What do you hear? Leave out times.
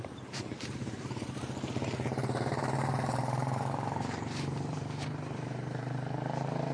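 Street traffic.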